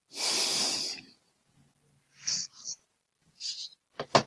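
Mostly near silence, broken by one audible breath into the microphone about half a second in, then a few faint, brief clicks near the end.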